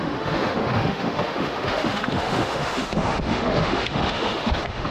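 Stream water rushing and splashing close to the microphone as an angler wades after a hooked fish, with wind buffeting the microphone.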